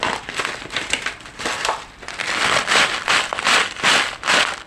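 Irregular crinkling and rustling close to the microphone, in short uneven bursts, with two sharp clicks a little past the middle.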